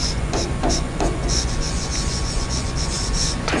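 Handwriting on the glass screen of an interactive flat panel: a string of short, faint strokes as the word 'Without' is written.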